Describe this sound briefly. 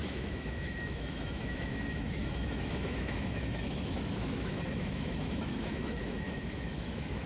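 Freight cars rolling past on steel wheels: a steady rumble and clatter over the rails, with a faint high squeal from the wheels coming and going.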